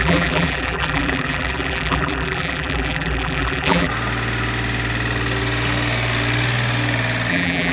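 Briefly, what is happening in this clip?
Komatsu PC35MR mini excavator's diesel engine running steadily while the machine swings and works its boom, the engine note wavering slightly under the hydraulic load.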